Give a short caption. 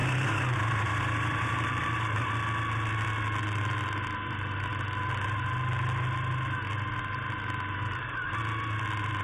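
Harley-Davidson Street Bob's V-twin engine running under way, its note slowly rising and falling with the throttle through the bends.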